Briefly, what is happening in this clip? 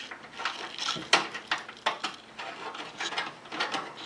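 Screwdriver tightening the small screw that fixes a graphics card's metal bracket to a PC case's expansion slot: a run of irregular small metallic clicks and scrapes, turn after turn.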